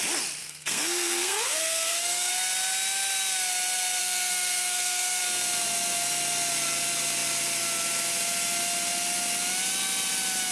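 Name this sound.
die grinder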